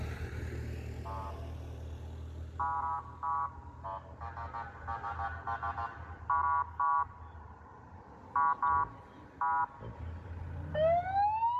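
Trucks in a parade convoy sounding their horns, more than a dozen short blasts, over the low running of their engines. About ten and a half seconds in, a siren wails once, rising and then falling.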